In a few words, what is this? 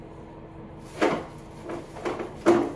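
handling noise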